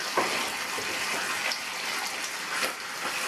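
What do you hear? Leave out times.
Bacon strips sizzling in hot oil in a frying pan: a steady crackling hiss that grows slightly louder as more strips are laid in.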